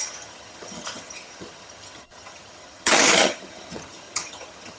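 Small clicks and light taps of a screwdriver and plastic parts as the meat grinder's housing is unscrewed, with one short, louder rustle about three seconds in.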